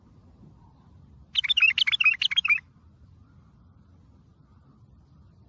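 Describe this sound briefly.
Wild white-eared bulbul singing.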